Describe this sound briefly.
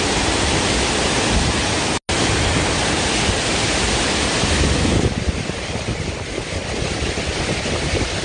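A waterfall about 50 m high pouring into its plunge pool: a steady rush of falling water.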